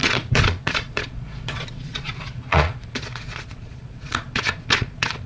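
Tarot cards handled and shuffled by hand, a run of quick, irregular card clicks and flicks, with one louder snap about two and a half seconds in; a card is drawn and laid on the table.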